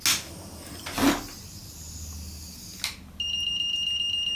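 A couple of sharp clicks and a short rustle, then, about three and a half seconds in, the Mastek CGD02A combustible gas detector's alarm starts: a steady high-pitched tone that keeps sounding. The alarm comes as the display reading climbs, the sign that its sensor is picking up combustible gas.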